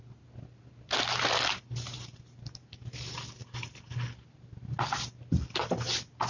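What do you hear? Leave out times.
Dried Spanish moss being pulled apart and pressed down into a flowerpot: a series of crisp rustling, tearing crunches.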